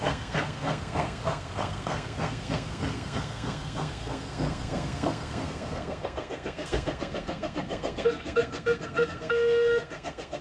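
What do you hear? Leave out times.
Queensland Rail C17 class 4-8-0 steam locomotive 974 working a passenger train, its exhaust chuffing in a steady rhythm.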